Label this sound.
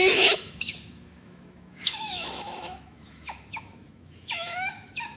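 otter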